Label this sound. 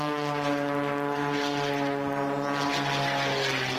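airplane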